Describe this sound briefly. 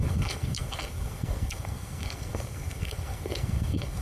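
Close-miked chewing and mouth sounds of a person eating boiled buffalo offal and fresh vegetables, a steady run of small wet clicks.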